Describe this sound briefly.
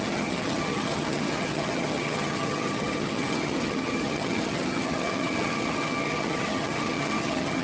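KBA offset printing press running: a steady, loud mechanical noise with a constant high whine over it and a fainter tone that drops in and out.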